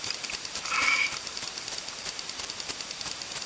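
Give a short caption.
Underwater fishing camera being knocked and scraped as a sturgeon jostles it.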